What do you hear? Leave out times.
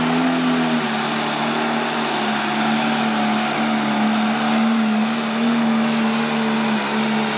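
John Deere pulling tractor's turbocharged diesel engine running hard under load as it drags the sled.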